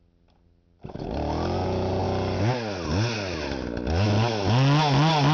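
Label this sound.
chainsaw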